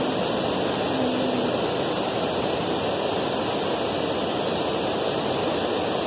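Crickets chirping in an evenly pulsing high trill over a steady rushing hiss of night-time outdoor noise.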